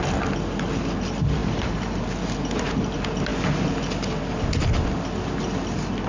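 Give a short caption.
Ferret kits moving about on a blanket among plastic balls.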